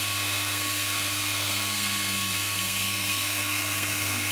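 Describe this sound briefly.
A grinder runs with a steady, high hiss of steel being ground as a bowl gouge is sharpened.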